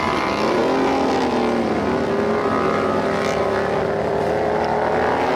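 Engines of tracked ATVs running hard as the machines spin through deep snow. The pitch dips and rises with the throttle.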